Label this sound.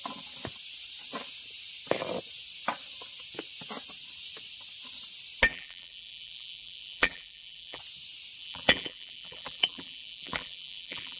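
hammer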